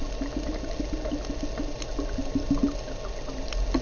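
Muffled underwater sound: rapid bubbling gurgles over a low rumble, thinning out after about three seconds, with a couple of sharp clicks near the end.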